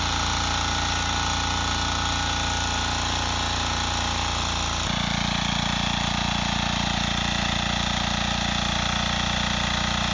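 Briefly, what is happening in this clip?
Husqvarna 545D walk-behind tiller's diesel engine running steadily under load, its rotary tines churning hard, compacted soil.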